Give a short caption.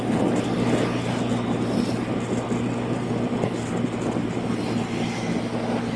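Motorbike engine running at a steady cruising speed, a constant drone with wind and road noise.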